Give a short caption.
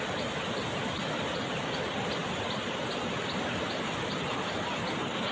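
Flash-flood runoff rushing steadily across a road.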